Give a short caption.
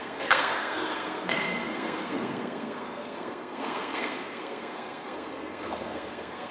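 Baseball bat striking pitched balls in an indoor batting cage.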